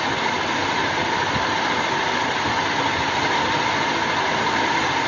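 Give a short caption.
Steady machine hiss with a faint high, even hum throughout.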